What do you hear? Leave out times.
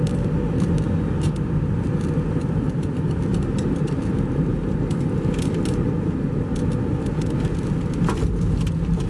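Cabin noise of an Airbus A321-231 on final approach, heard from a window seat over the wing: a steady loud rumble of its IAE V2500 turbofans and the airflow past the fuselage.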